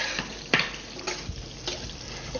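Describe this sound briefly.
Diced guanciale frying in a copper pan with olive oil, garlic and butter: a steady sizzle, with several sharp knocks against the pan and board as the pieces are worked into it.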